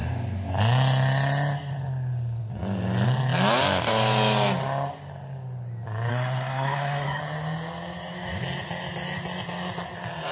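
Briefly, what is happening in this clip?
Race car engines lapping a dirt circuit, revving hard, with the pitch climbing and dropping again and again as the cars accelerate and lift for the corners.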